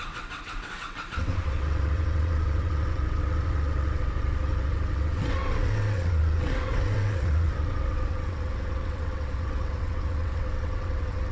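Kawasaki W800's air-cooled parallel-twin engine through its stock exhaust. The electric starter cranks for under two seconds, then the engine catches and idles steadily, is blipped twice about halfway through, and is switched off near the end.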